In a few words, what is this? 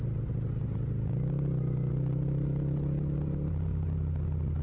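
motorcycle engine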